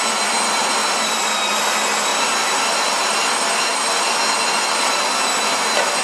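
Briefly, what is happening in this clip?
Electric meat grinder running steadily with a high motor whine as it pushes chicken skin, onion and garlic through a 3 mm plate.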